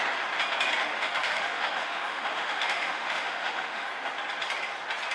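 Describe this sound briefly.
Recorded train sound used as a track outro: a railcar rolling along the rails, a steady rumbling clatter with repeated clacks, fading out gradually.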